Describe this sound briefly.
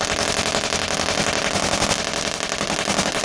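Small half-bridge solid-state Tesla coil arcing from its foil-covered topload to a hand-held wire: a rapid, evenly spaced crackling buzz of sparks, set by the interrupter's pulse rate.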